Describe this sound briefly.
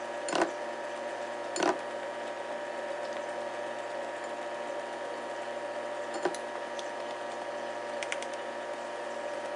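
A steady machine hum with several held tones, over which a handheld metal mesh strainer of flour is tapped above a stainless steel bowl.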